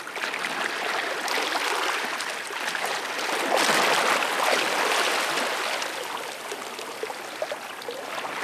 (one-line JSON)
{"title": "Valle del San Lorenzo, Italien - San Lorenzo al Mare - At the head of the groyne, at the same spot as the under water recording", "date": "2015-08-28 17:00:00", "description": "[Hi-MD-recorder Sony MZ-NH900, Beyerdynamic MCE 82]", "latitude": "43.85", "longitude": "7.96", "altitude": "3", "timezone": "Europe/Rome"}